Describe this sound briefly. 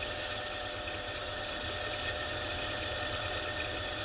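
Benchtop drill press running, a twist drill bit cutting steadily into the steel square tubing of a trailer hitch with cutting lubricant applied.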